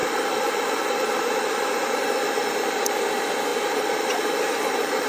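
Steady whirring noise of a laser engraving machine running while it marks a lighter, with one faint click about two and a half seconds in.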